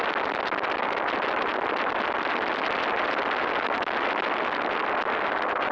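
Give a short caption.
Steady rush of wind and road noise from a car driving along, with no sharp events.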